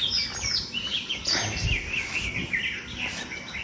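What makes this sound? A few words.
bird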